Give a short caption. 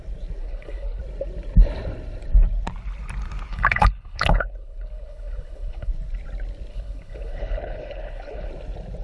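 Muffled underwater water sound: sloshing and gurgling surges as the swimmer's fins churn the water near the surface, heard through an underwater camera.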